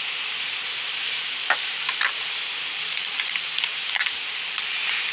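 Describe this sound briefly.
Handling noise.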